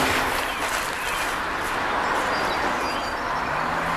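Steady hiss of outdoor background noise with no distinct events, easing off a little over the first second.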